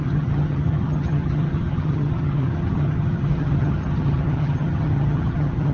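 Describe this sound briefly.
Jaguar XJS cruising at steady highway speed, heard from inside the cabin: an even, low drone of engine and road noise that holds steady throughout.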